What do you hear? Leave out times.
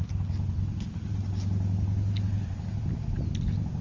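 An engine running steadily at idle: a low, even drone, with a few faint clicks over it.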